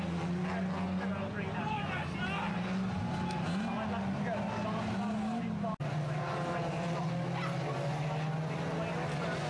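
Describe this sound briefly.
Several banger-racing cars' engines running and revving together around the track, their pitch rising and falling.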